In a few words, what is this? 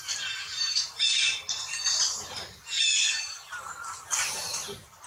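animal call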